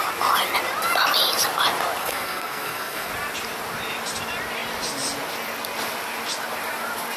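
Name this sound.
child whispering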